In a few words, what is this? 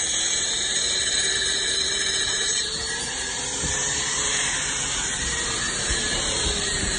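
angle grinder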